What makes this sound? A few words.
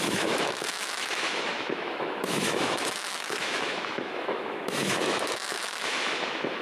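fireworks cake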